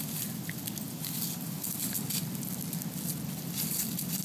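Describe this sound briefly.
Light, scattered crackling and rustling of dry grass, leaves and pine needles as an Old English Sheepdog puppy noses and paws through them, over a steady low hum.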